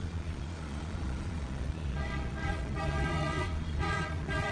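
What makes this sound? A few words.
traffic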